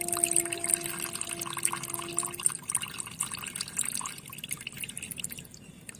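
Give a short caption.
Water trickling in a thin stream from a tilted miniature clay pot into a small clay bowl, draining boiled potatoes.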